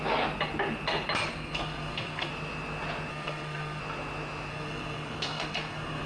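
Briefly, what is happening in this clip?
Irregular metallic clinks and knocks of steel parts of an axe filing jig and the axe head clamped in it as they are handled and adjusted, in short clusters separated by pauses, over a steady low hum.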